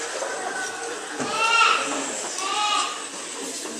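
Two short, high-pitched vocal cries about a second apart, each rising and then falling in pitch.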